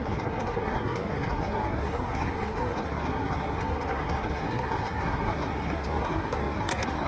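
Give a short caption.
Loud, steady outdoor rumble with no clear voices.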